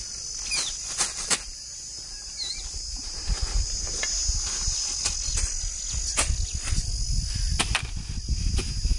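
Steady high-pitched chirring of crickets, with a scatter of sharp clicks and crinkles from plastic snack bags being handled and set down on a metal plate. A low rumble comes in about three seconds in and stays.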